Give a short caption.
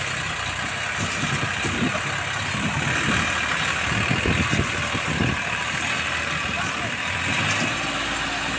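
Massey Ferguson 7250 tractor's diesel engine running.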